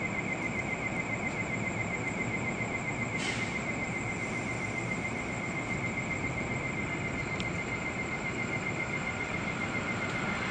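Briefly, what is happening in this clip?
Amtrak passenger train hauled by an ACS-64 electric locomotive running through the station at speed.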